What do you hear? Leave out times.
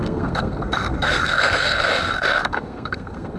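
Wind buffeting the microphone of a camera riding along a road, mixed with road noise from the moving vehicle.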